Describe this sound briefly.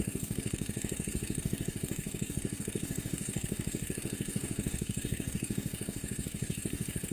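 A small engine running steadily with a fast, even putter, and a steady high hiss above it.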